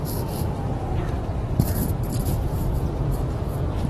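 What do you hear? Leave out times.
Kittens eating.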